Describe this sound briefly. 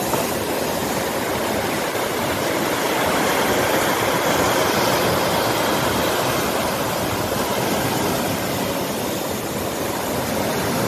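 Shallow surf washing up and back over a sandy beach: a continuous rushing wash of water and foam that swells a little as waves run in.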